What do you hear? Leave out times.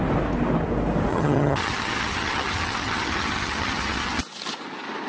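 Thunder from a nearby lightning strike.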